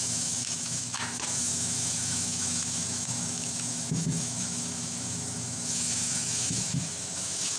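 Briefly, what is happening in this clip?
Plastic cling film being pulled off its roll and stretched around a bagged bundle.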